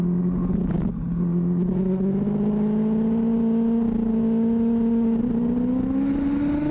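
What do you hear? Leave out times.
Sport motorcycle engine heard from on board at track speed.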